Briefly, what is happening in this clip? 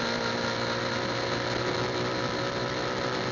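Motorcycle engine running at highway speed.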